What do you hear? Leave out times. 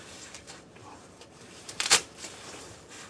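Clicks and clunks of a hotel room door's keycard lock and metal lever handle being worked.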